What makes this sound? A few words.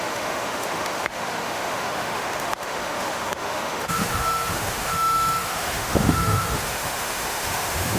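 wheel loader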